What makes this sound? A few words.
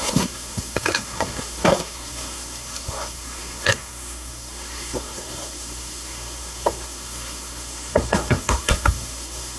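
egg cracking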